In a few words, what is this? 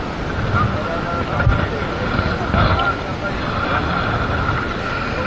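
wind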